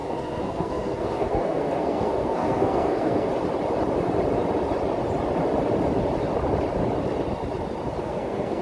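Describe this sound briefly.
Keihin-Tohoku Line electric commuter train running past on the tracks: a steady rolling noise of steel wheels on rail.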